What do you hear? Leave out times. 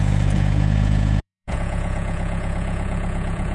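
2005 John Deere 110 tractor loader backhoe's diesel engine running steadily.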